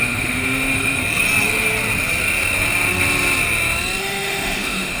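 Several radio-controlled aerobatic model airplanes buzzing at once during a mass hover, their engine pitches overlapping and rising and falling as they are throttled to hold the hover.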